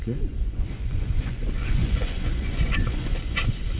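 Wind buffeting the camera microphone as a steady low rumble. Two sharp clicks come near the end.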